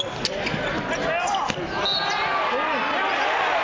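Basketball being dribbled on a hardwood court during live play, the bounces repeating, with voices of players and crowd throughout.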